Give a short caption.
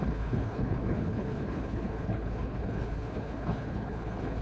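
Steady rumble of a moving passenger train heard from inside the carriage, with wheels running on the rails.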